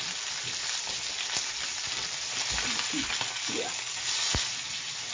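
Steaks sizzling steadily in a well-preheated cast iron skillet. Metal tongs knock and scrape against the pan a few times midway as the steaks are turned over.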